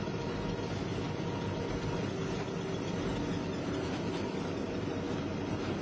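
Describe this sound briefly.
Toilet roll and kitchen towel converting line running: a steady machine din with several constant hums.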